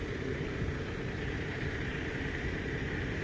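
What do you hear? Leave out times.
Vehicle engines idling steadily, a continuous low hum with hiss and no distinct events.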